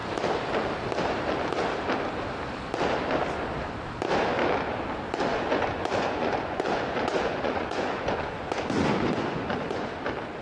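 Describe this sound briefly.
Fireworks display: aerial shells bursting one after another, many sharp bangs in quick runs with crackling between them and a few short lulls.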